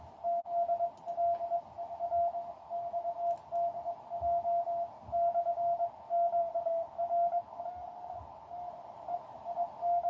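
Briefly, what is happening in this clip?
Morse code from a QCX mini 5 W CW transceiver on 20 m.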